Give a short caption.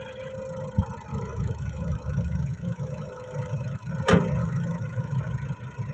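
Diesel engines of a Massey Ferguson 385 tractor and a Doosan wheeled excavator running steadily while the excavator digs and loads sand.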